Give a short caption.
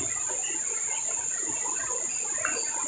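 A steady, high-pitched chorus of insects that runs unbroken.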